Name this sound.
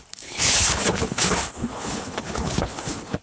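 handling noise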